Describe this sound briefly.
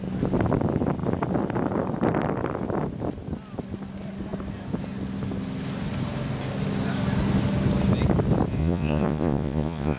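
Wind buffeting the microphone in irregular gusts over a steady low engine hum, with small waves washing against the shoreline rocks.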